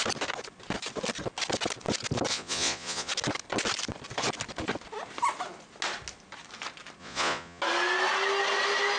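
A cordless drill runs briefly at the start. Then comes a run of clicks and knocks from wooden boards and tools being handled on a workbench. About seven and a half seconds in, a small electric motor spins up and runs steadily for about two seconds before stopping.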